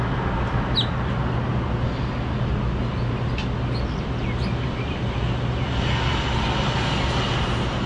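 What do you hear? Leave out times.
Steady low hum of city traffic rising from the streets below.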